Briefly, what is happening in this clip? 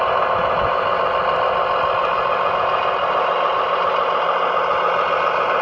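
Radio-controlled model construction machines running, a model Liebherr 970 tracked excavator among them.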